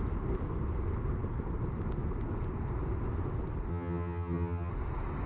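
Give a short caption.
Steady low rumble of a car driving: engine, tyre and road noise with no change in pace, broken by a few faint ticks.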